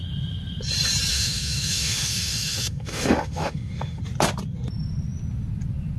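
Air hissing through the valve of a sleeping pad for about two seconds, cutting off suddenly, then rustling and scraping as the pad is laid on a plastic groundsheet.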